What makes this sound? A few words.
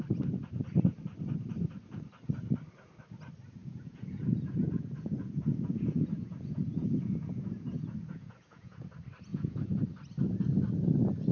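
dog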